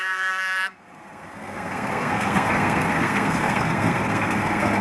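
A horn sounds with a buzzy, many-toned note for about a second and cuts off suddenly. Then the 1934 AEC heavy truck is heard driving past, its engine and tyres growing louder and holding steady.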